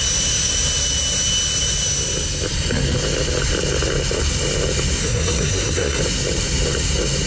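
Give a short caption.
High-speed dental handpiece spinning a bur against a model tooth, a steady high-pitched whine with hiss, cutting a crown preparation.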